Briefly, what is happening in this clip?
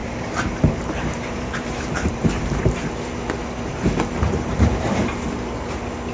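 Miniature schnauzer and kitten play-wrestling.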